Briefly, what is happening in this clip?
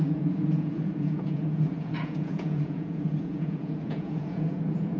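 Steady low drone of the car ferry Sunflower Sapporo's engines and machinery, with a few light clinks of tableware.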